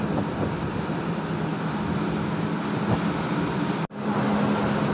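A boat's diesel engine running with a steady low hum, under the rush of gale-force wind and rough, choppy water. The sound cuts out for an instant about four seconds in.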